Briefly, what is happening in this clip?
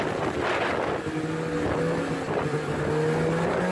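Snowmobile engine running under way on a trail.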